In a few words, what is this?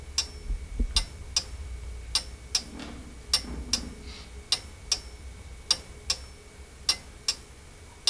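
clock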